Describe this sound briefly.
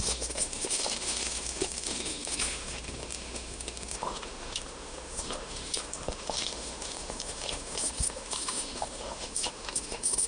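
Biting and chewing crispy garlic-crusted chicken (Goobne Namhae Garlic Basasak): irregular sharp crunches of the crust in the mouth, with quieter chewing between.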